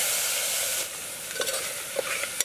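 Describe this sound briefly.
Oil and spices sizzling in an aluminium pressure cooker over a camping gas stove.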